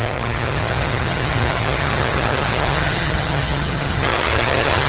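Surf washing onto a beach, a steady dense hiss, with wind buffeting the microphone in low rumbling gusts. The hiss changes abruptly about three and a half seconds in.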